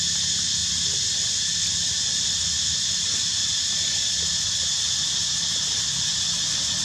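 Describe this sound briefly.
Steady high-pitched drone of an insect chorus, unchanging throughout, with a low rumble underneath.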